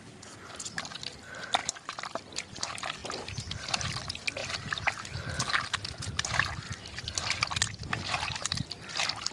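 Clotted goat blood squeezed and kneaded by hand in a metal bowl: irregular wet squelching and sloshing with small clicks as the clots are broken up and dissolved.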